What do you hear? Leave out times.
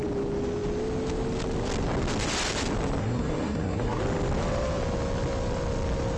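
Flywoo Explorer LR micro quadcopter's motors and propellers whining steadily over wind noise in flight, the pitch shifting with throttle.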